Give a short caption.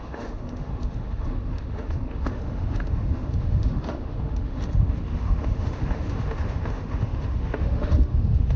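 Specialized Stumpjumper Comp mountain bike ridden fast down a dirt trail, heard from the rider's camera.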